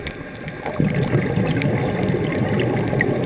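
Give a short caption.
A scuba diver's regulator breathing, heard underwater through a GoPro dive housing.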